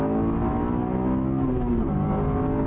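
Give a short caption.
2008 Honda S2000's 2.2-litre four-cylinder engine, fitted with an aFe Takeda intake, pulling under acceleration, heard from inside the cabin.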